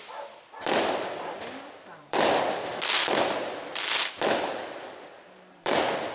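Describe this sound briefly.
Aerial fireworks going off in quick succession.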